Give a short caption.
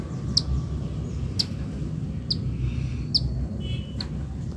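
Newly hatched cockatiel chick peeping.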